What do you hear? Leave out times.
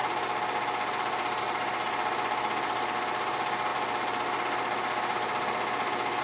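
Home-movie film projector running: a steady, rapid mechanical clatter that never changes.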